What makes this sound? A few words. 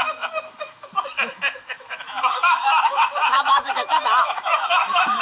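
laughter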